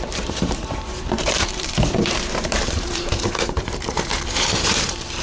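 Clear plastic shrink wrap being peeled and torn off a sealed trading card box, crinkling and crackling in a string of irregular small snaps.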